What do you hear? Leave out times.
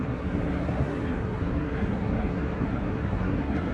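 Duewag B80D light-rail car running on the track, heard from inside the car: a steady loud rumble with a whine that falls slowly in pitch.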